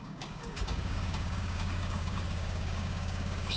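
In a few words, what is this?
scooter alarm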